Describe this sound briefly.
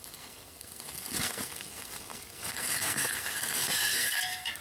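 Shovel scraping and scooping through a pit of charcoal, the charcoal pieces clinking and crunching in repeated irregular bursts.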